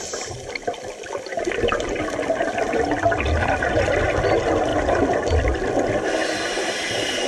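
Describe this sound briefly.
Scuba divers' regulator breathing heard underwater: a steady low rumble and gurgle of water and bubbles.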